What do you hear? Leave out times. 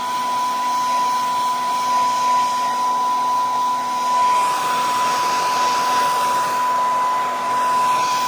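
Handheld hair dryer running on wet hair: a steady high motor whine over a rush of air. The rush grows and fades in places as the dryer is moved through the hair.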